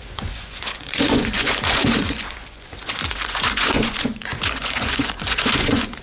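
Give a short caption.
Clear plastic packaging bag crinkling as hands pull and press on it, in irregular crackles with short quieter pauses.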